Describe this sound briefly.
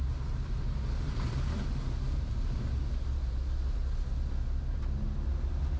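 Car driving on a wet road in the rain, heard from inside the cabin: a steady low rumble of engine and tyres under a fainter hiss of rain and water.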